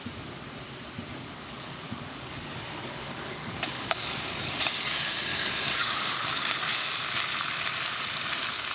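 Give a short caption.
Campfire crackling under a heating pan.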